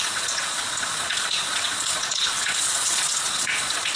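Besan-coated potato fritters (aloo bhajiya) deep-frying in hot oil in a steel kadhai: a steady sizzle dotted with many small crackles and pops.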